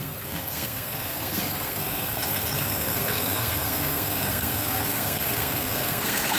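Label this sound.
water tap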